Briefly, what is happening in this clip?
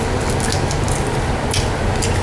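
Snow crab shells being cracked and picked apart by hand, with scattered sharp cracks and clicks spread through.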